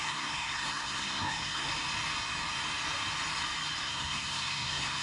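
Steam locomotive releasing steam: a loud, steady hiss that holds without change.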